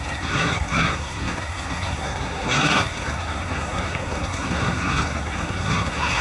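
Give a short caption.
African geese calling with short honks while they feed.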